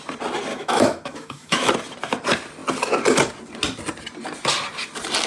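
A cardboard box and its paper contents being handled: irregular rustling with quick taps and knocks, with a sharper knock about a second in and another just past three seconds.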